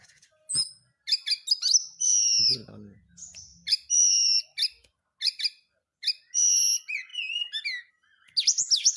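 Brown-chested jungle flycatcher singing: short high whistled phrases, chips and trills with brief pauses between them, ending in a fast run of descending whistled notes, about seven a second.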